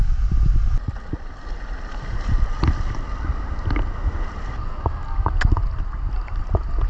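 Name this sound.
sea water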